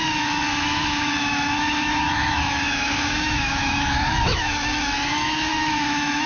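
GEPRC Cinelog 35 FPV cinewhoop's brushless motors and ducted propellers whining in flight, the pitch wavering with the throttle and dipping then rising sharply about four seconds in.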